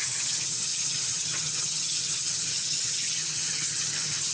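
Water running steadily from a tap, rinsing bleach out of a wig.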